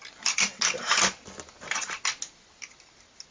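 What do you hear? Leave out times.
Hard plastic clicking and rattling as small painted wing-gun pieces are pushed into the wings of a vintage Kenner M.A.S.K. Thunderhawk toy car.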